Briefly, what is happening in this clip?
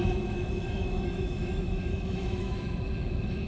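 Empty coal hopper cars rolling slowly around a curve, steel wheels squealing against the rails in several steady tones over a low rumble.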